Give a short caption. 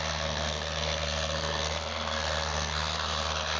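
Fiat 640 tractor's diesel engine working hard under load, hauling a sand-laden trolley bogged in soft sand.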